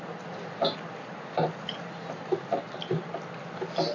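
Close-up eating sounds as rice and curry are eaten by hand: a handful of short mouth smacks and clicks while chewing, scattered irregularly, the loudest about one and a half seconds in.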